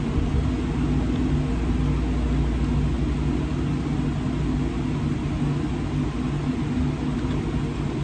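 Steady low mechanical hum of a running household appliance, with several faint steady tones underneath and no change throughout.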